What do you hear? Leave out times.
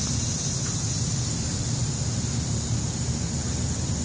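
Steady high-pitched chorus of crickets chirping, over a low steady rumble.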